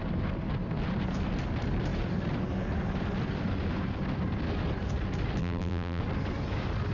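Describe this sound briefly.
Steady wind buffeting on an onboard camera microphone while riding a motorcycle at road speed, with the Benelli 302S's engine running underneath and short crackles from the wind.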